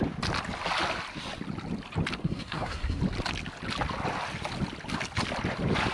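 Wind buffeting the microphone over water sloshing against a small boat, with scattered light knocks.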